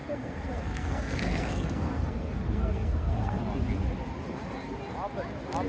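Outdoor ambience of distant voices and short scattered calls over a steady low rumble, with a brief rustle about one and a half seconds in and a click near the end.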